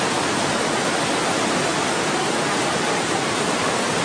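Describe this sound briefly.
Waterfall on a flood-swollen river: a steady, loud rush of white water pouring down the cascade.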